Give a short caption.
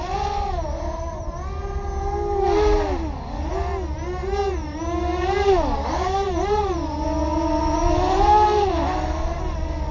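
Racing quadcopter's brushless motors and propellers whining, the pitch swooping up and down over and over as the throttle is worked in aerobatic flying on a 3S battery.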